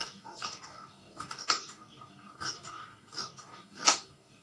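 Large scissors snipping through folded cotton-like fabric: a run of short, crisp cuts at roughly two a second, with one louder snip about three and a half seconds in.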